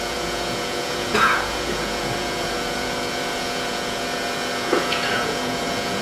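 Steady electrical hum with a hiss of background noise, broken by two short, faint sounds, one near one and a half seconds in and one about four and a half seconds in.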